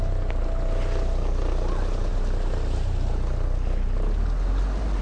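Outboard motor running steadily at trolling speed, a constant low drone under the rush of water along the hull.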